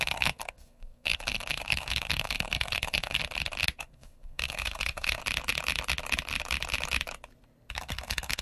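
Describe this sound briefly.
Fast typing on a GMK67 mechanical keyboard with Milk Princess frankenswitches (MMD Princess 53 g linear stem and spring in a Gateron Milky Red housing) under YQ Dolch Cherry-profile keycaps.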